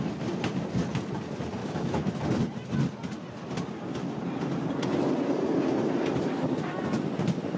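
Wooden roller coaster train clattering along its track, with a run of sharp clicks a few per second over a steady rumble that grows louder about four and a half seconds in.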